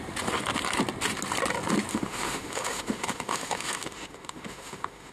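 Small wood fire in a SOTO ST-941 stainless-steel mini fire stand, crackling with many sharp pops over a faint hiss, fading out near the end.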